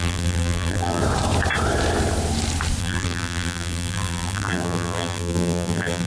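Wet chewing and biting noises with scattered sharp clicks and smacks, the loudest about one and a half seconds in, over a steady low hum and a hiss of static.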